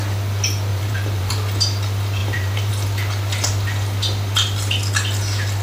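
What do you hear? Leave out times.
Close-up eating sounds: wet chewing and lip-smacking on spoonfuls of bakso and rice, with light clicks of a metal spoon on a glass bowl, as many short sharp clicks. A steady low hum lies under it all.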